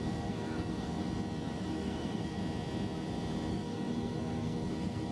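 Boeing 737-800 in flight, heard from a window seat inside the cabin: its CFM56-7B turbofan engines and the airflow make a steady, loud drone. A deep hum sits under several steady whining tones.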